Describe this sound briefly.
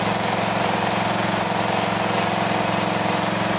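AL-KO Powerline ride-on mower's petrol engine running steadily after a jump start, its charging system working.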